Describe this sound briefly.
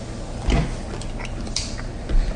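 A few soft knocks and rustles from cardboard trading-card boxes being handled.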